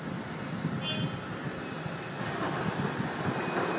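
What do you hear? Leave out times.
Diesel engines of heavy demolition plant, a tracked excavator and a JCB telehandler, running steadily.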